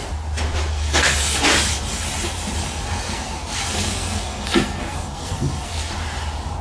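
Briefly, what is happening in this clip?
Hand rubbing and sweeping across the flat wooden top of a cabinet carcass, with a few short knocks and scrapes.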